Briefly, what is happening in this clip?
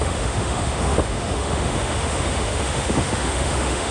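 Riding on a motorcycle in traffic: the engine running under a steady rush of road and wind noise, with no breaks.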